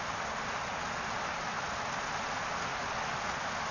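Steady, even hiss of background noise, unchanging throughout, with no distinct events.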